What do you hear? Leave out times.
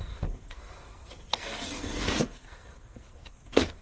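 Box cutter slicing through packing tape and cardboard on a large filter box.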